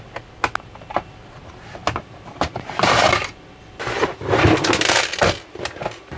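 Plastic laptop casing being handled and turned over on a work mat: a few light clicks, then rubbing and scraping of plastic on the mat, and a single knock near the end.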